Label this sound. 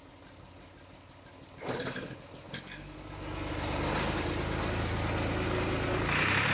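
tractor engine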